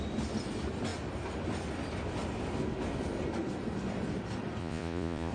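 Boeing 747's four jet engines at takeoff thrust as the jet lifts off and climbs: a steady, loud low rumble with crackling.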